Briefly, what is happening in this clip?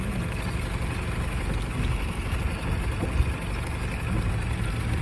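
A boat's outboard motor running steadily at trolling speed: a low, even hum under a steady hiss of wind and water.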